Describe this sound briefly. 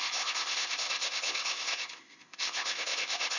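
A carrot being grated on a stainless-steel box grater: rapid, even rasping strokes.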